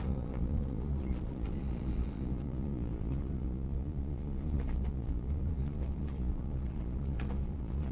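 Steady low rumble inside a jet airliner's cabin as it rolls along the runway, with a brief hiss about one and a half seconds in.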